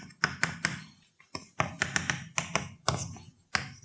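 Chalk writing on a blackboard: a quick, irregular run of sharp taps and short strokes as symbols are written.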